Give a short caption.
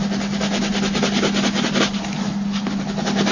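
Coloured pencil shading on drawing paper.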